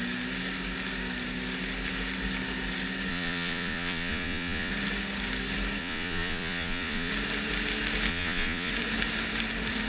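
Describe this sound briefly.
Ski-Doo Renegade 1200 snowmobile's four-stroke three-cylinder engine running at steady high revs while cruising, with wind noise on the helmet microphone.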